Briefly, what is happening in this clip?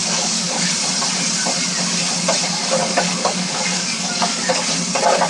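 Spice masala sizzling steadily in an aluminium karahi on a gas burner turned low, a continuous hiss over a low hum.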